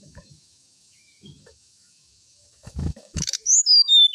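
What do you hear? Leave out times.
Brown-chested jungle flycatcher singing.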